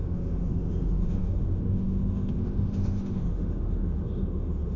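Scania Citywide 12LF CNG city bus driving, heard from inside the passenger cabin: a steady low rumble from the running gas engine and the moving bus.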